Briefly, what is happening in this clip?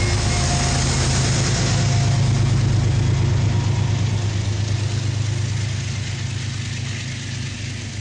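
Amtrak Acela Express train moving past along the platform: a steady low hum from the electric power car.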